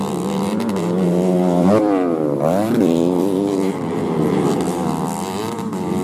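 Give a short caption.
Several modified underbone motorcycles racing on a dirt grasstrack, their engines revving up and down and overlapping as the bikes accelerate, shift and pass.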